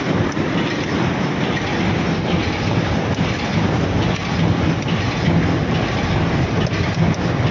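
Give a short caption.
Paper cup making machines running, a steady mechanical clatter with a fast, even ticking from their moving parts.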